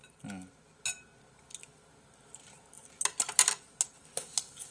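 Eating utensils clicking and tapping against a bowl in quick irregular clusters, with a short falling grunt from the person eating about half a second in.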